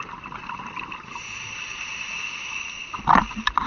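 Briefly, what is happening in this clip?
Underwater sound on a reef dive.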